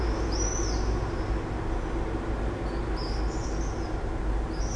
park window - saturday, siren, swifts
Maribor, Slovenia, 7 June 2014, 12:00